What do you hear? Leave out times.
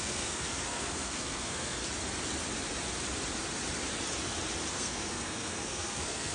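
Hurricane wind and heavy rain as a steady, unbroken rush of noise.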